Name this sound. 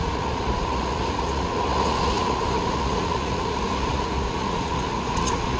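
wind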